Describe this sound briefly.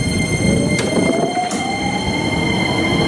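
Hankyu 9300 series electric train pulling away from the platform.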